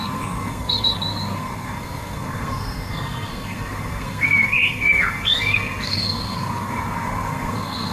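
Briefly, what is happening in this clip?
Dawn chorus birdsong.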